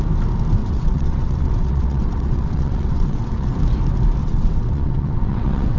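Steady interior noise of a 2024 Opel Corsa driving on a wet road: a low rumble from the tyres and road with the 1.2-litre three-cylinder engine running underneath. It is surprisingly silent for a small car.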